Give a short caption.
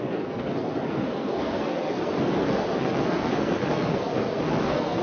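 Steady rushing wind noise on the microphone mixed with the hiss of skis sliding over packed snow during a downhill ski run.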